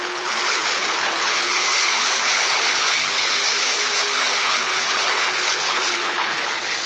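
Monster truck's supercharged V8 engine revving hard and held high as the truck spins donuts, a steady loud blare that echoes through a large arena.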